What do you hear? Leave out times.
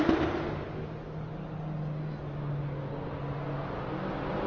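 Several supercars drive past one after another at full throttle on a race-track straight. Each engine note rises as the car approaches and drops in pitch as it goes by, and one car makes a run of quick upshifts as it pulls away. Late on there is a single sharp bang.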